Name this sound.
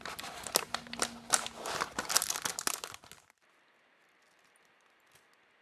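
plastic bag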